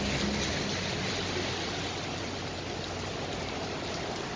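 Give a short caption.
Heavy rain falling on a city street: a steady hiss of rain on pavement.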